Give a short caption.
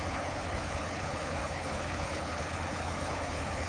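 A TG 120 crawler bulldozer's diesel engine runs steadily under load as the blade pushes a mound of earth, a deep even hum.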